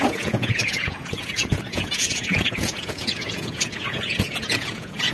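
A cage full of finches chirping and chattering together in quick, overlapping high calls, with a few soft knocks.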